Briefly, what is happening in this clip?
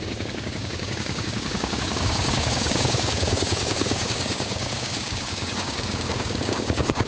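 GBA SparrowHawk gyroplane's unpowered two-blade rotor autorotating, a rapid steady chop of the blades with the propeller stopped in a no-power landing.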